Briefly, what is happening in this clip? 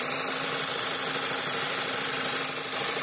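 Skoda Superb II's 1.8 TSI (CDAA) turbocharged four-cylinder petrol engine idling, heard close up at the alternator and accessory belt as a steady hum with a held whine over a constant hiss. A few dull thumps come in briefly. The owner calls it a strange sound whose cause he has not found.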